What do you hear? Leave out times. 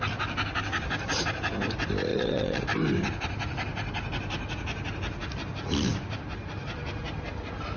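An American bully dog panting rapidly and steadily, open-mouthed.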